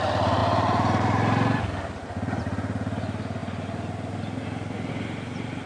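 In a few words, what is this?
engine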